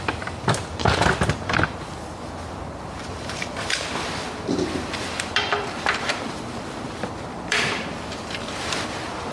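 Scattered sharp clicks and knocks of hand tools being handled at a car's oil-pan drain plug as it is readied for draining. The loudest knock comes about a second in.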